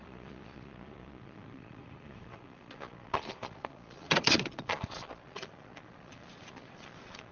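Low rumble inside a Toyota pickup's cab that drops away about one and a half seconds in as the truck stops. Then a cluster of sharp clicks and knocks from handling the camera and the truck's fittings, mostly between about three and five and a half seconds in.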